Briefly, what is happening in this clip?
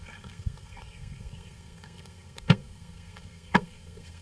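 Golf cart running with a steady low hum.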